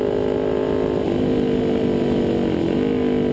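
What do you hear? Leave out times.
Kawasaki Ninja 250R's parallel-twin engine through a nearly straight-piped DanMoto exhaust, under way on the road.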